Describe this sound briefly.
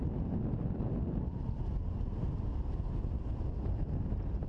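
Wind buffeting the camera microphone during a parachute canopy descent: a loud, steady low rush that swells and eases in gusts.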